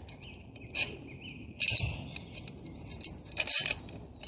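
Light metallic clinks and jangles of a home-made metal hanger being handled and looped through the handles of a steel Crusader cup, in irregular little bursts, the loudest near the end.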